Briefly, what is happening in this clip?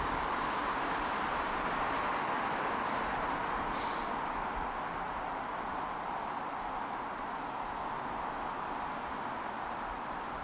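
Tram running along its tracks.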